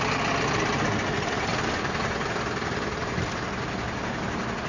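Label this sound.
truck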